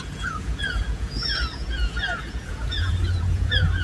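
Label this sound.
birds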